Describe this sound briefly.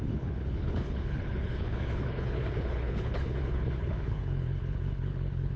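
Kawasaki Ninja ZX-10R's inline-four engine running steadily under way.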